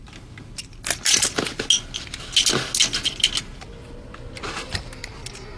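Brass cartridges clinking against one another in a hand: a quick run of sharp metallic clicks starting about half a second in, then a few lighter clicks.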